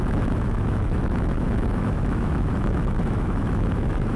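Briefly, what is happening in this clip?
Steady, loud wind rush on the microphone and road noise from a Can-Am Spyder F3 three-wheeled motorcycle cruising at highway speed, with its engine running steadily underneath.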